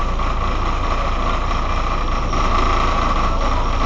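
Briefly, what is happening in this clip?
Mercedes-Benz O 405 N city bus's rear-mounted engine running at a standstill, loud and steady, with a high whine over the engine note.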